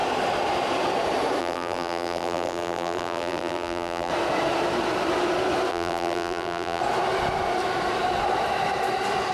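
JR East E233-1000 series electric commuter train pulling out of the station and running close past the platform: a loud, steady rush of wheels on rail and running gear, with a steady hum over it.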